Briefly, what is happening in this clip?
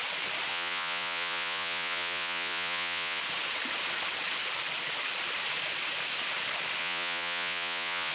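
Shallow, rocky creek water running steadily over stones, an even rushing hiss.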